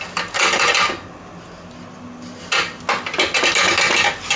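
Spice shaker of paprika shaken over a raw chicken: a short burst of rattling about half a second in, then a longer run of quick shakes from about three seconds in.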